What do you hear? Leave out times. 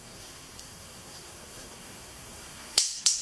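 Battery connector being plugged into the RC truck's power lead.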